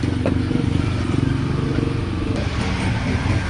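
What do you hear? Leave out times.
Knife chopping grilled pork on a cutting board.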